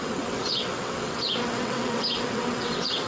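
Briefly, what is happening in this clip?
Steady buzzing hum of a strong honeybee colony over an open hive.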